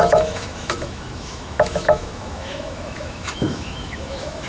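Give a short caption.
Scattered metallic clicks and taps of a screwdriver and small parts while the stop switch is fitted and screwed onto a small engine's fan shroud.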